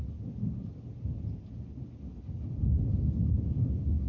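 Thunder from a storm almost directly overhead, a deep rolling rumble that swells into a louder peal about three seconds in.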